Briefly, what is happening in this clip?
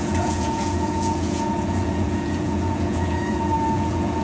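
Water running through an industrial washing machine's plumbing, over the steady hum of laundry machinery.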